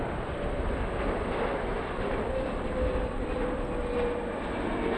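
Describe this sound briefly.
Jet airliner engines running loud: a rushing noise with deep rumble, and a whine that falls slowly in pitch.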